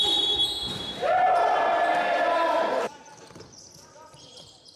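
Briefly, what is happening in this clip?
Basketball game sound in an echoing gym: the ball bouncing on the wooden court amid players' footsteps and calls.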